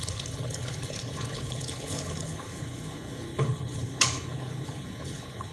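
A large pot of liquid boiling vigorously on a gas burner, a steady bubbling with a low rumble underneath. Three sharp clicks come in the second half.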